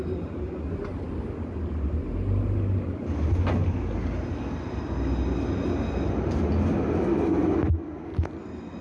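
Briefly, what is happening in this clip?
Low-floor electric tram pulling into the stop: a steady rumble that swells as it rolls past and slows, with a faint high whine from its motors.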